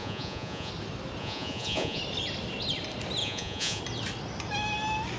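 Several cats meowing repeatedly in short, high calls, with one longer, steady meow about four seconds in.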